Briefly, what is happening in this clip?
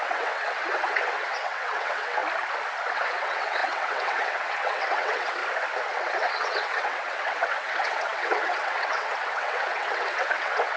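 Shallow brook flowing and babbling steadily over its bed. Faint short bird chirps come now and then.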